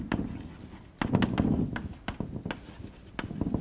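Chalk writing on a blackboard: an irregular run of sharp taps and short scratches as words are written out.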